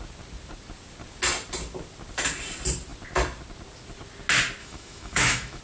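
A utensil tapping and scraping against a frying pan as butter is spread in it: a string of about seven sharp clicks with a short scrape midway, the last three the loudest.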